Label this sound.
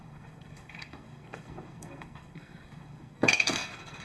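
glass jar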